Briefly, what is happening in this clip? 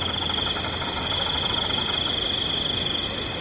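Night chorus of crickets trilling.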